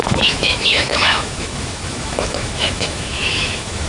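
A person whispering quietly in two short stretches, with a few sharp clicks in between.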